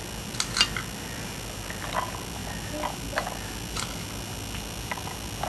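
Light, scattered clicks and taps of kitchen utensils against plates as boiled peas are added onto plates of papri; the loudest comes just under a second in, the others spread out one at a time.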